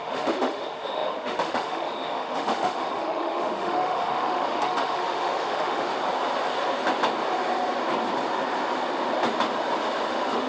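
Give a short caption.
Class 156 diesel multiple unit running at speed, heard from inside the carriage.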